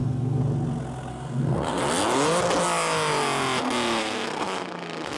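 2014 Hyundai Genesis Coupe's 3.8 V6 through headers and a 2.5-inch straight-piped exhaust, running loud and steady, then revving up sharply about one and a half seconds in as the car pulls away. The revs then fall off, with a few crackles from the exhaust near the end.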